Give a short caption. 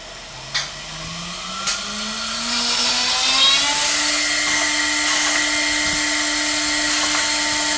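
US Concepts CRD-300 automatic handrail drilling machine: a few clicks.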